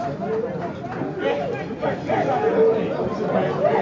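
Indistinct overlapping men's voices: spectators and players chattering and calling out.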